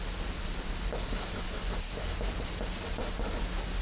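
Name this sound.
pencil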